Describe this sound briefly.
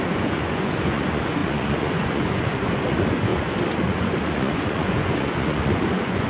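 Steady rushing of a moorland river running high and fast.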